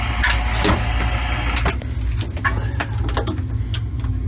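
Vacuum pump running with a hiss, then switched off about two seconds in to let the air back into the vacuum chamber; a low hum stays and several clicks follow as the machine's controls are worked.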